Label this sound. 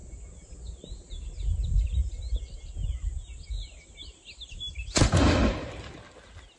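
shotgun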